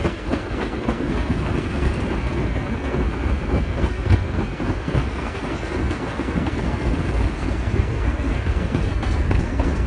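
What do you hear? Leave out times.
Freight cars of a long train rolling past close by: a steady rumble of steel wheels on rail.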